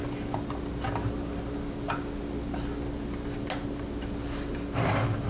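Plastic LEGO pieces clicking and tapping as the model is handled, a few separate sharp clicks spaced a second or so apart, then a short rubbing, sliding sound near the end, over a faint steady hum.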